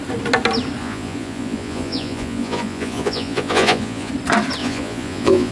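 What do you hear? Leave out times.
Scattered sharp knocks and two longer stretches of scraping, rustling noise over a steady low hum.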